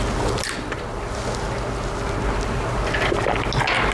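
Clicks and rustling of a small handheld object being handled close to a clip-on microphone: a quick pair of clicks about half a second in, then a faster run of clicks near the end, over a steady low hum.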